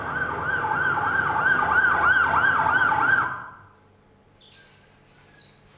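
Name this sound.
applause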